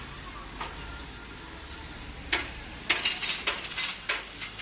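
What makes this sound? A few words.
clinks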